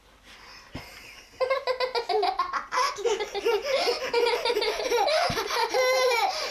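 Two young girls, one of them a toddler, laughing together in quick repeated bursts, breaking out about one and a half seconds in after a short quiet.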